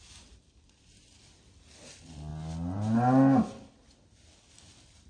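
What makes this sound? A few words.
cow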